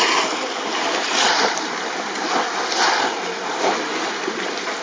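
Shallow muddy pond water sloshing and splashing as bamboo fish traps are worked through it, with louder splashes about a second and a half and three seconds in.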